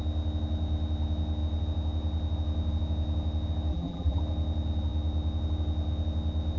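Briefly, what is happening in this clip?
Cessna 172 Skyhawk's piston engine droning steadily at climb power just after takeoff, heard inside the cockpit. A thin steady high tone sits over the engine drone.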